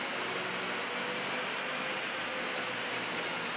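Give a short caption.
Car engine running under load on a chassis dynamometer.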